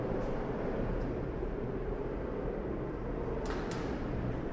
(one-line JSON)
{"title": "CSW stairwell in windstorm, Torun Poland", "date": "2011-04-07 17:20:00", "description": "creaking of the stairwell structure during a wind storm, Center of Contemporary Art Torun", "latitude": "53.01", "longitude": "18.60", "altitude": "51", "timezone": "Europe/Warsaw"}